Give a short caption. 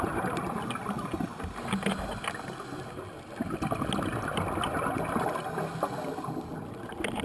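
Scuba regulator breathing heard underwater through a camera housing.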